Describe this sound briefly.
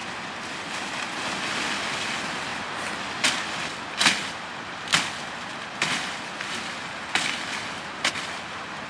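Rustling of leafy cut branches being gathered and handled.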